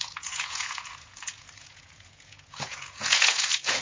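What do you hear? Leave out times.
Bingsu bead slime being poked, pressed and stretched by hand: a dense crunching and crackling of the small plastic beads in irregular bursts, with a few sharper clicks.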